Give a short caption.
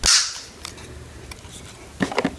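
Unboxing handling noises: clicks and knocks of a plastic camera housing and a cardboard box.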